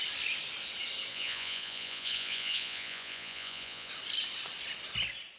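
Outdoor ambience of a steady high insect drone, with a bird calling a quick run of about ten short, falling high notes. It fades out near the end.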